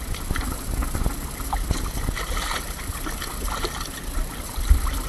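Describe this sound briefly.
Scattered clicks and scrapes of a cord stringer and fishing gear being handled on wet riverbank rocks, over a steady low rumble.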